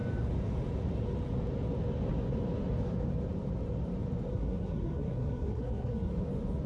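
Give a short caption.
Automatic gantry car wash heard from inside the car: rotating wash brushes and gantry machinery making a steady rumble as they pass over the windscreen.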